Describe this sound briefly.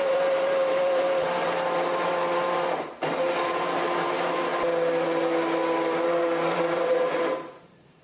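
Hand-held immersion blender running in a jug of soaked almonds, dates and water, grinding the nuts as fine as it can to make almond milk.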